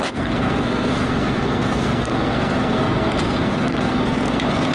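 Steady drone of a workshop machine's electric motor running, with a couple of sharp knocks right at the start.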